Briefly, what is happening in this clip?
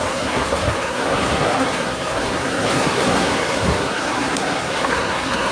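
Small Gulf of Mexico waves washing up over sand and around low rocks at the shoreline and draining back: a steady hiss of surf that swells and eases as each wave comes in.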